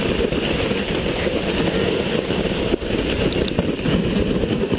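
Sled sliding fast over snow: a loud, steady rushing and scraping of the sled on the snow, mixed with wind buffeting the microphone.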